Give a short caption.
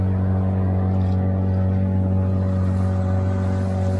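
9.9 hp outboard motor idling steadily while it warms up, an even, unchanging engine tone.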